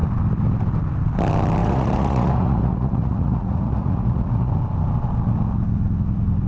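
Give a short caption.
Harley-Davidson touring motorcycle's V-twin exhaust drone at highway speed, picked up by a helmet microphone along with road and wind noise.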